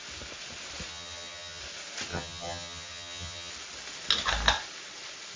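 Turkey mince and spices sizzling steadily in a frying pan on a gas hob, with a few scrapes and knocks against the pan, the loudest about four and a half seconds in.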